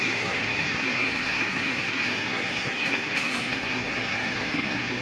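Raw chicken pieces and ginger-garlic paste sizzling steadily in hot butter and oil in a kadai.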